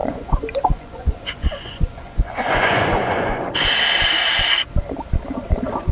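Scuba diver breathing underwater through a regulator in a full face mask: a long exhale of bubbles about two seconds in, followed at once by a louder hissing inhale. Small clicks and pops are scattered throughout.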